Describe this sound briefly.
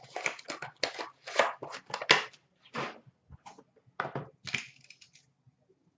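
Trading-card packaging being handled and torn open.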